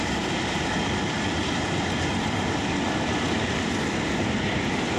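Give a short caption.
Diesel-hauled intermodal freight train passing, the locomotives' engine rumble giving way to the steady rolling and wheel-on-rail noise of double-stack container cars.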